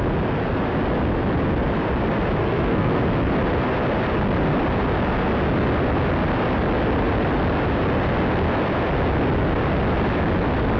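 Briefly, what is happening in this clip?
Steady rushing wind noise on the onboard camera microphone of a Bixler FPV model plane in flight, even and unbroken.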